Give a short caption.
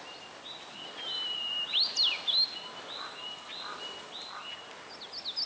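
Small songbird singing.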